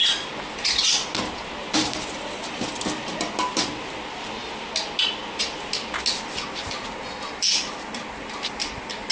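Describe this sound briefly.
Budgerigars in a nest box with nestlings: short harsh squawks and chirps at irregular intervals, mixed with light scratching and clicking.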